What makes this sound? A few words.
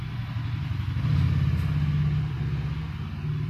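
motor vehicle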